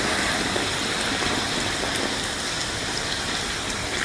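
Hot oil sizzling faintly and steadily around a puffed bhatura deep-frying in a kadhai.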